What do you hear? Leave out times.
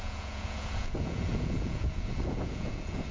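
Mobile crane's engine running steadily during a lift, under heavy wind buffeting on the microphone, with a couple of faint knocks.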